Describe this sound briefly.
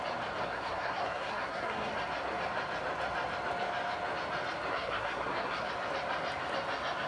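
O gauge model steam locomotive running on three-rail track.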